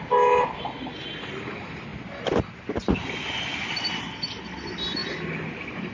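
Road traffic with a vehicle horn honking twice at the start, two short blasts, then two sharp knocks about two and a half seconds in, over the steady noise of passing cars.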